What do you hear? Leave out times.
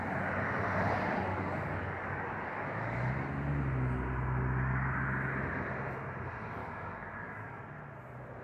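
Engine noise from a passing motor vehicle.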